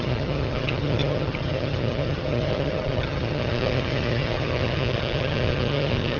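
Steady low background rumble with a faint hiss, and a few faint ticks.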